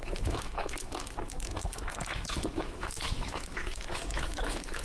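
Close-up crunching and chewing of crunchy raw vegetables: many irregular, quick crunches from bites and chews.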